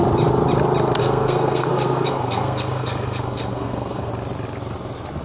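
Wetland ambience: a steady high-pitched insect drone, with a quick run of short chirps, about four a second, that stops about halfway through. Under it a low hum fades away about four and a half seconds in.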